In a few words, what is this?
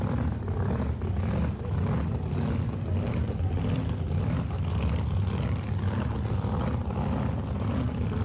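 car engine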